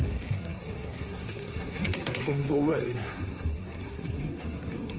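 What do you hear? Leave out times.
Car interior while driving in rain: the engine running and tyres hissing on a wet road, with scattered taps on the windscreen.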